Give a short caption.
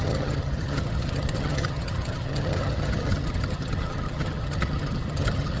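Gravel bike tyres rolling over a gravel road: a steady rushing crunch of loose stones, dotted with many small ticks and crackles.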